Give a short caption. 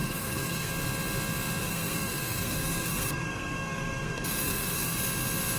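Small water-circulation pump running with a steady hum of several fixed tones while its outflow pours into a stainless-steel tank.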